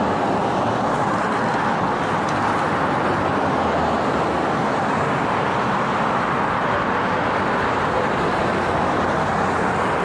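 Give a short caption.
City street traffic.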